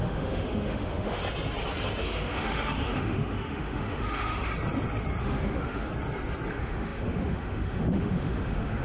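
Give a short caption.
Diesel engines of earthmoving machines running steadily: a tracked Caterpillar loader driving close by and a large Sumitomo excavator at work. A few knocks sound over the rumble.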